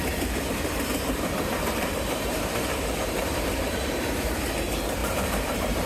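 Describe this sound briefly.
Freight cars of a Norfolk Southern train rolling past close by: a steady, loud rumble of steel wheels on rail.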